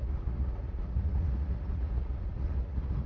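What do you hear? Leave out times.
Heavy wind buffeting on the microphone of a motorcycle ridden flat out at about 110 km/h. Under it is the steady drone of the Honda SP 125's single-cylinder engine held near top speed.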